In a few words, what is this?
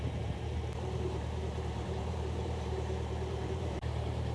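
boat engine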